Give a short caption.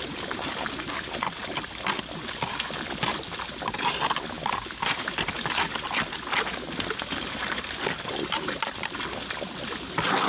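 Wet concrete being slapped down and packed into the gaps at the base of concrete blocks: irregular short wet splats and squelches.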